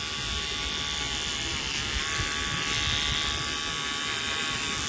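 Oster cordless pocket trimmer, a small AA-battery pet clipper, buzzing steadily as it trims the hair inside a dog's ear.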